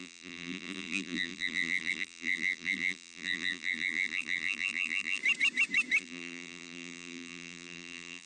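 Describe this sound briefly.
Young osprey calling.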